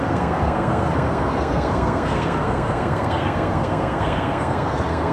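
Steady outdoor background rumble and hiss, with small birds chirping faintly now and then.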